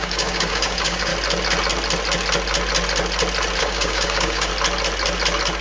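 Single-needle domestic sewing machine running steadily with a rapid, even stitching rhythm as it sews a rolled hem through a rolled hemming foot.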